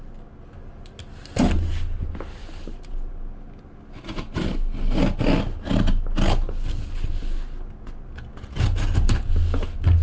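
Cardboard case being cut open: a blade scraping and slitting along the packing tape in a run of short strokes, with a knock of the box about one and a half seconds in. The cardboard box is shifted and rubbed against the table near the end.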